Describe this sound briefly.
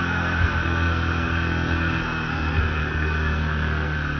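Snowmobile engine running steadily under way.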